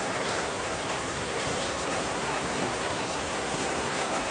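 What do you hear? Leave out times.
Steady rain falling, an even wash of noise with faint drop ticks here and there.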